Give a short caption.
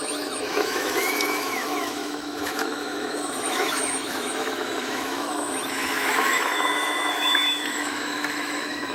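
Whine of a Hidromek H4 500 Metalhobi RC hydraulic excavator's pump and electric motors, with a Carson Liebherr LR 634 RC dozer working beside it. The pitch rises and falls as the machines are worked, with a few sharp clicks of stones.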